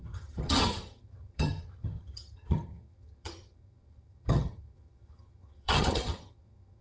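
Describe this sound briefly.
Kitchen clatter from baking: bowls, trays and utensils knocked and scraped on a worktop in a string of separate clunks.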